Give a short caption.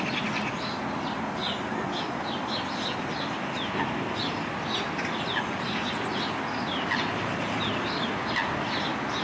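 Small birds chirping: many short, high, falling chirps in quick series through most of the stretch, over a steady background noise.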